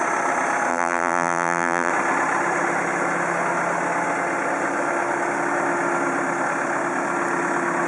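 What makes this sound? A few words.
telehandler engine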